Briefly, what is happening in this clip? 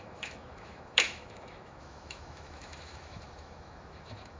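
A few sharp knocks from a steel tank being tipped onto its side and handled to free a cured concrete casting.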